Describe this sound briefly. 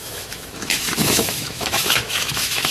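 A cat crunching dry kibble.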